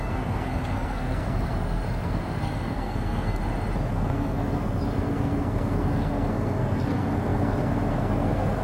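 Diesel locomotive engines running, a steady low drone, with a low steady hum joining about three and a half seconds in.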